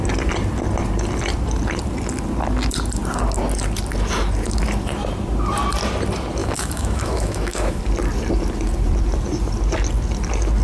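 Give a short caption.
Close-miked biting and chewing of a Georgian khinkali dumpling, with many short mouth clicks.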